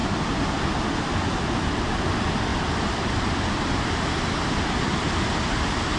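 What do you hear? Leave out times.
Steady rush of flowing water from a mountain stream and waterfall.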